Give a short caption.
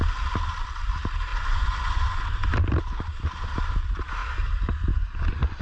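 Skis scraping and chattering over crunchy, crusty snow on a downhill run.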